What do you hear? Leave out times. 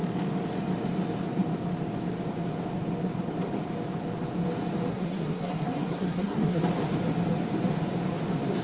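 Toronto subway train running at speed through a tunnel, heard from inside the car: a steady rumble of wheels on rails with a constant tone above it and a few sharp clicks.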